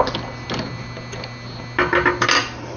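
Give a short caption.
Drill press running a step bit through thin sheet metal.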